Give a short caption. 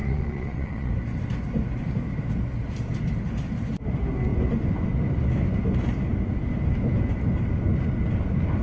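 Cabin of a JR E657-series limited express train running at speed.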